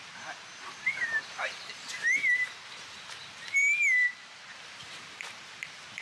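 A dog whining: three short, high whines, each rising then falling, spread over about three seconds. A few sharp clicks follow near the end.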